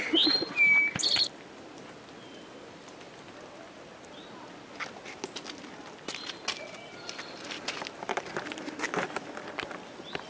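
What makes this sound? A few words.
laughter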